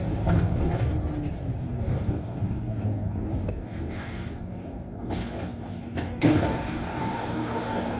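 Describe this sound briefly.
MAN articulated city bus running, heard from the driver's cab.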